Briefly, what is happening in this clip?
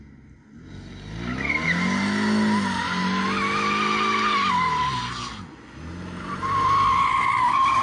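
BMW sedan drifting.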